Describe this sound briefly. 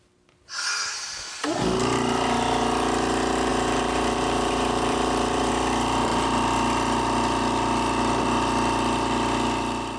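A few light knocks.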